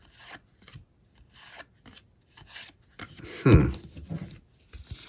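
Baseball trading cards being handled and shuffled in the hands: soft rustles and light ticks of card stock, with one louder thump about three seconds in.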